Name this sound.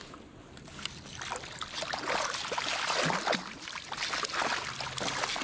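water splash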